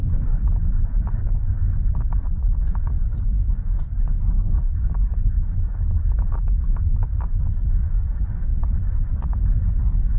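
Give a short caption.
Steady road and engine noise inside a moving car, a low rumble with many small clicks and knocks running through it.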